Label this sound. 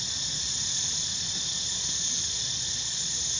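cicada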